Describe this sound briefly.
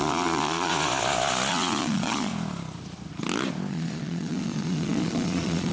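Motocross bike engine revving hard, its pitch climbing and dropping again and again as the bike accelerates and backs off around the track.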